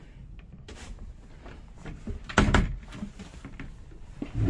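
A few knocks and clunks from a wooden cabin door and fittings being handled. There is a light click about a second in, a sharp knock about two and a half seconds in, and a duller thud near the end.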